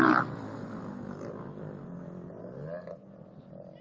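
Motocross motorcycle engine running loud at high revs close by, dropping away sharply about half a second in. Fainter engines of bikes further off follow, rising and falling in pitch, and fade out a little after three seconds.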